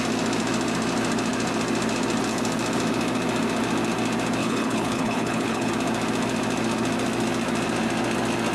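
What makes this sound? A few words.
machine hum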